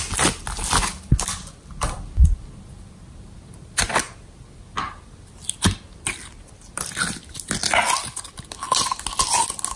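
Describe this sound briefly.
Hands squeezing and kneading sticky glitter slime make a dense run of wet clicks, crackles and pops.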